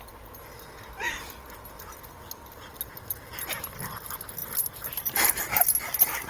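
Dogs yipping and whining as they play, with one short yelp about one and a half seconds in and then busier, louder yips and cries toward the end.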